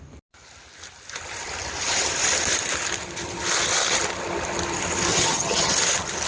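Footsteps pushing through dry grass and reeds, a rustling, crunching noise that swells every second or so, mixed with wind buffeting the microphone. It starts after a cut about half a second in and grows louder.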